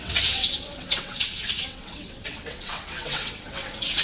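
Water poured from a plastic mug splashing over a dog's wet coat and onto the floor during a bath, in a handful of separate uneven splashes.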